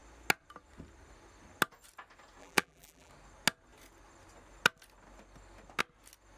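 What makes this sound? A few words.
wood chopping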